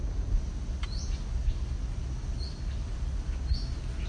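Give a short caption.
Outdoor ambience.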